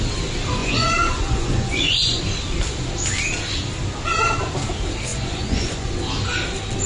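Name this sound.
chicken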